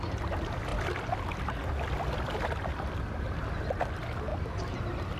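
Riverside ambience: water lapping around moored wooden rowing boats over a steady low rumble, with scattered faint ticks.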